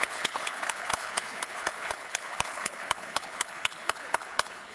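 Audience applauding, with sharp individual claps standing out over a steady hiss of clapping.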